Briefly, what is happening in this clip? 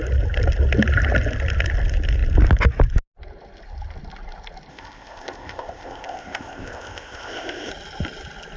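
Muffled water noise picked up by a camera held underwater: sloshing and bubbling with an uneven low rumble and scattered sharp knocks.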